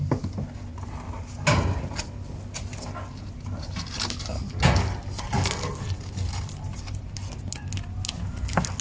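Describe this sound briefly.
Scattered taps, clicks and rustles from a wire pet cage as kittens move about inside it.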